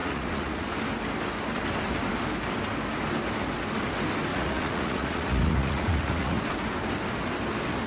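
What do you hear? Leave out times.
Heavy rain pouring down steadily.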